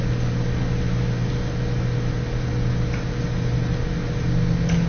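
Steady low hum of the recording's background noise, with a couple of faint ticks.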